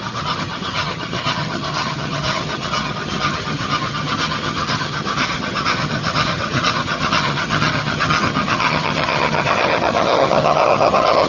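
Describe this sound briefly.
Model railway trains running on the layout: a steady rhythmic whirr and rattle of locomotives and wagons on the track.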